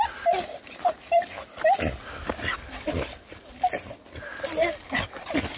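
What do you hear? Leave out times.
Black-and-tan Jindo dog giving short whining cries over and over, with scattered knocks between them: excited whining at the sight of its owner.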